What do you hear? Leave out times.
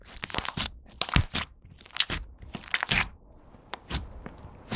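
Hands squishing and kneading a sticky metallic slime, a run of irregular squishes.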